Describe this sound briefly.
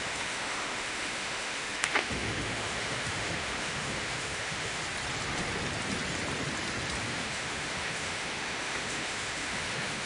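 Steady rain ambience.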